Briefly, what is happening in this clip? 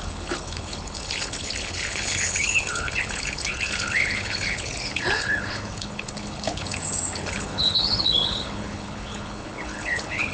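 Water trickling and dripping from a small plastic toy watering can onto soil, with birds chirping and singing in short phrases throughout.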